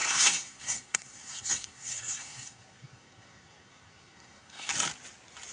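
Dry grass and straw rustling in short bursts as a wooden tool handle is poked into the straw around an animal's burrow hole. The bursts stop for about two seconds, then come twice more near the end.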